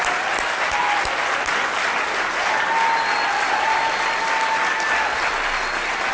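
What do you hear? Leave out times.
Audience applauding.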